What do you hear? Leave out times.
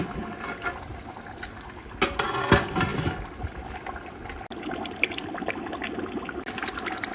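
Mince curry bubbling in a large metal cooking pot as more mince is poured in and a long ladle stirs it, with a steady wet churning under several short clatters of the ladle against the pot.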